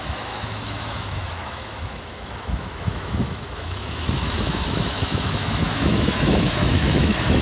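Road traffic passing close by, with a steady rush of vehicle noise that grows louder about halfway through.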